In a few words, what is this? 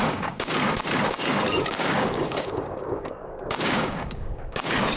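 shotgun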